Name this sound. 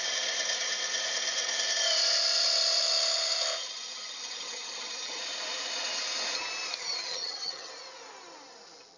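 band saw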